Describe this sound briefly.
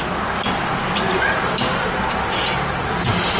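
Wooden rolling pin rolling out cookie dough on a silicone baking mat: faint, irregular clicks and taps.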